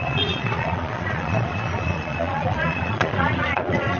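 Busy street-market ambience: a steady low rumble of motor traffic under people's voices talking, with two sharp knocks near the end.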